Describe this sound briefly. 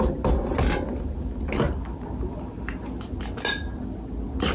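Several sharp clicks and knocks as a device is fitted onto a corked wine bottle.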